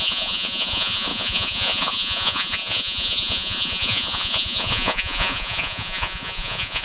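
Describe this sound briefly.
Peeled boiled eggs frying in hot mustard oil in a kadai: a steady sizzle with crackles.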